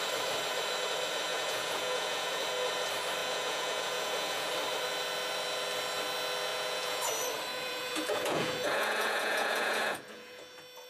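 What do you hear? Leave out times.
Fanuc Alpha-T14iA Robodrill CNC drilling and tapping center running a program: a steady mechanical drone with several high, held whining tones.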